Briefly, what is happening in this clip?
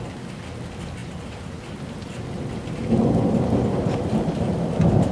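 Rain falling steadily with scattered sharp drop clicks, and two long rolls of thunder from a supercell thunderstorm.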